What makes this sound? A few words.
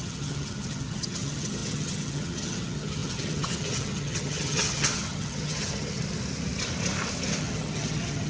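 ambient noise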